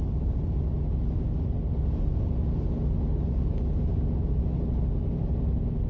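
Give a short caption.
Plymouth Scamp cruising at steady highway speed, heard from inside the cabin: a constant low rumble of engine and road noise with a steady droning hum.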